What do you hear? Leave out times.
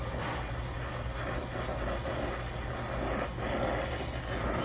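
Oxy-acetylene torch flame hissing steadily while brazing a copper line joint onto a Danfoss thermostatic expansion valve, over a low steady hum.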